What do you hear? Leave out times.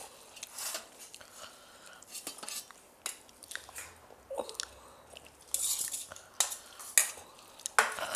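Stainless steel spoons and bowls clinking and scraping against steel plates as curry and rice are served, with wet hand-mixing and chewing between the clinks.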